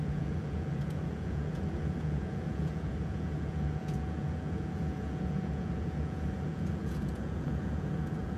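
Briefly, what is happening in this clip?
Jet airliner cabin noise heard from a window seat while the plane taxis: a steady low rumble of the engines and rolling.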